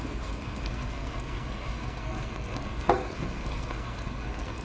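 Thick milk-and-sugar cajeta bubbling steadily in a stainless steel pot as a wooden spoon stirs it, with a single knock about three seconds in. The mixture is well along in cooking and thickening toward jamoncillo.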